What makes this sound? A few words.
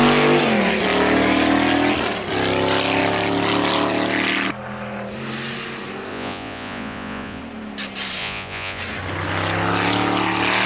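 race car engine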